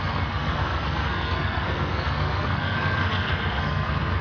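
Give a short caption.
Diesel engines of a Loram rail grinder train running as it rolls past, a steady low throb with rolling noise.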